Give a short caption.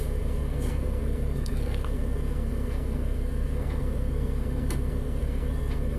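Doosan 4.5-ton forklift's engine running steadily, heard from the driver's cab, with a few faint light clicks scattered through it.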